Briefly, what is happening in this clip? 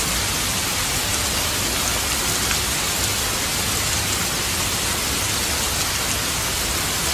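Steady rain falling.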